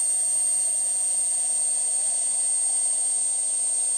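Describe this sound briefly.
Small model-jet turbine running with a steady high-pitched whine over a rushing exhaust noise.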